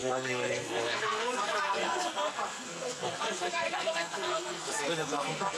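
People talking and chatting.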